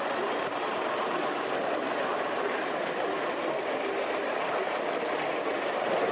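S gauge model trains running on the layout's metal track: a steady rolling rumble of wheels on rails and electric motors humming.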